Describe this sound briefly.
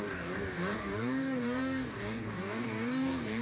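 Ski-Doo Summit 850 snowmobile's two-stroke twin engine revving up and down over and over as the rider works the throttle in deep powder.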